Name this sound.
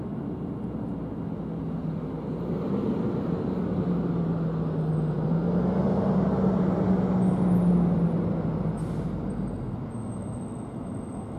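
train horn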